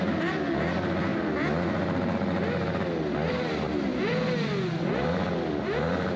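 Motorcycle engines revved over and over in quick throttle blips, the pitch climbing and dropping about one and a half times a second, with several bikes overlapping.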